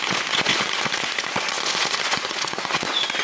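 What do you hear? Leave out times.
Fireworks going off: continuous dense crackling and popping.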